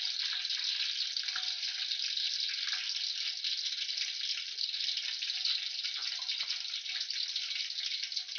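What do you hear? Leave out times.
Cassava pieces deep-frying in hot oil, a steady dense sizzle and crackle.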